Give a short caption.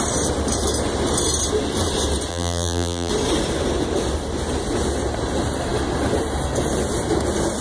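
Freight train of covered hopper cars rolling slowly past at close range: a steady rumble of steel wheels on the rails.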